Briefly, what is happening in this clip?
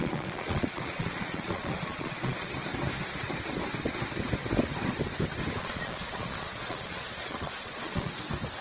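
Steamboat paddlewheel churning and splashing through river water, with steady gusty wind buffeting the microphone.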